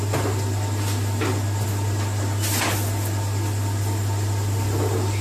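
A steady low hum with a few light knocks over it, the loudest about three seconds in.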